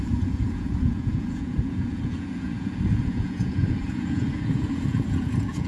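Rice combine harvester running steadily under load as it cuts lodged rice, with a continuous low engine drone.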